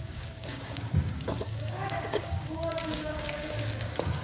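Chicken and lemongrass stir-frying in a steel wok: a steady sizzle, broken by sharp clicks of a metal spatula against the pan.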